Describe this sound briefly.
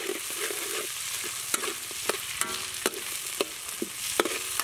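Metal spatula scraping and knocking against a steel wok as food is stir-fried over a steady sizzle.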